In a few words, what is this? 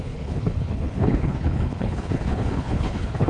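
vehicle wind noise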